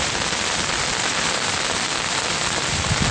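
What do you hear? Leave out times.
Steady heavy rain falling, an even hiss of rain on leaves and ground.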